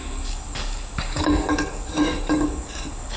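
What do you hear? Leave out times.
Light metallic taps and clinks on the hardened steel of a Cat D3C dozer's frozen blade mount, between full hammer blows: a quick cluster of four ringing clicks.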